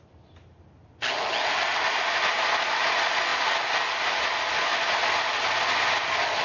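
Electric drill running under load as its bit cuts a hole through a thick pistol trigger assembly. It starts suddenly about a second in, holds steady for about six and a half seconds, and stops abruptly near the end.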